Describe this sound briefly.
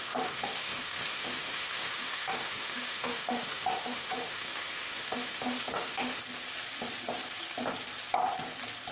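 Shallots, garlic, dried red chillies and curry leaves sizzling in oil in a nonstick wok, stirred with a wooden spatula that scrapes and taps against the pan at irregular intervals.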